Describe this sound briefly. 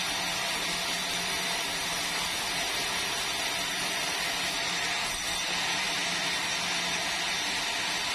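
Sawmill saw running steadily as red meranti timber is fed through and cut.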